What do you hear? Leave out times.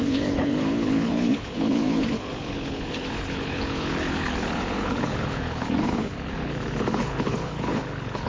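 Dirt bike engine being ridden on a trail, revving up and down over and over as the throttle is opened and closed.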